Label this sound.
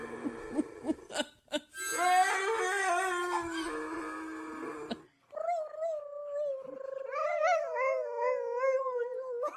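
dog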